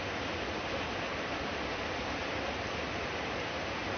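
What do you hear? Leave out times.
Rain falling steadily: a constant, even hiss.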